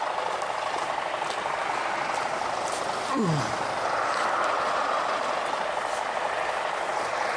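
Steady hum of vehicle engines and traffic around a motorway service area, with a slight swell around four seconds in. A short sound falling quickly in pitch cuts in about three seconds in.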